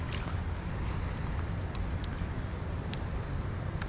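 Steady rushing background noise with a low rumble, with a few faint clicks.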